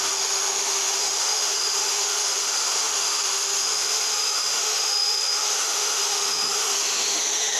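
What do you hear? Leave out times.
Long-reach pole drywall sander with its dust-extraction vacuum hose running steadily while sanding drywall compound: a loud, constant whine over the hiss of suction.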